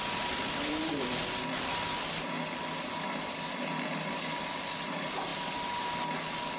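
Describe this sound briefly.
Hand sanding a spinning turned wooden baluster on a lathe: a steady hiss of sandpaper rubbing on the wood.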